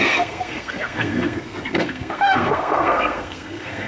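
Hens clucking in short calls, with a single sharp knock about halfway through.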